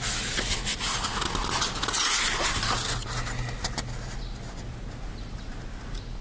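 Paper rustling with a few light clicks as a book page is turned by hand, loudest in one soft swish about two seconds in.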